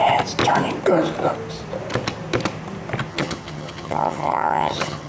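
Low, muffled voice with many short, sharp clicks and taps scattered through it.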